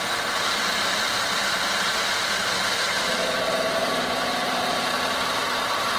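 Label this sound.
lathe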